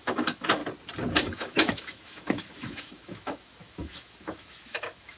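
Door knob and latch clicking as a bathroom door is opened, then footsteps walking away, growing fainter, about two a second. A single sharp click near the end.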